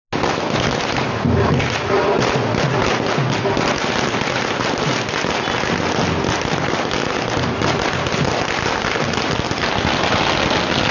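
Firecrackers going off on the road in a dense, continuous crackle of rapid bangs, starting suddenly about a third of a second in.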